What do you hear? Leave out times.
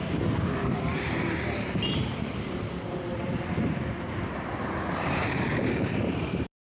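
Road traffic passing: a truck and a motor scooter running by on a two-lane road.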